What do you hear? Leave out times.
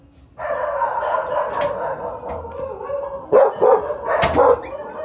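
Recorded wolf howling played through a loudspeaker, meant as a werewolf's howl: long wavering howls in three stretches.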